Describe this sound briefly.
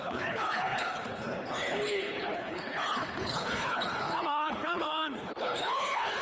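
Basketball being dribbled and bounced on a hardwood gym floor during play, under a steady din of players' and spectators' voices, echoing in the gym.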